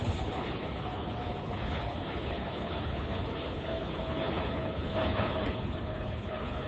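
Boeing 777 airliner's jet engines roaring steadily as it climbs away after takeoff, with a single whining tone in the engine noise that slowly falls in pitch.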